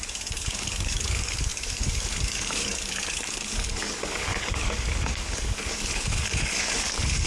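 Mountain bike riding over a dirt singletrack: uneven rumbling from bumps and wind on the microphone, with scattered sharp clicks and rattles from the bike.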